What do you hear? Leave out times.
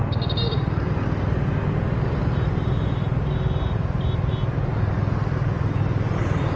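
Busy street traffic heard from a moving motorbike: a steady engine hum with a few short horn toots from vehicles in the traffic.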